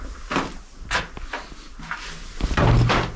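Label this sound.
footsteps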